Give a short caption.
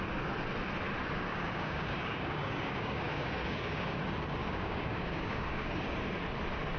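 Twin jet engines of a Boeing 737 taxiing at low thrust: a steady hiss with a whine.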